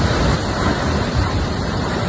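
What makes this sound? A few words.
waterfall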